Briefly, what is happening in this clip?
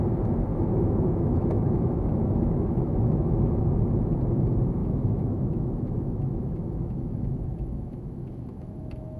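A car driving, with steady road and engine noise heard from inside the cabin.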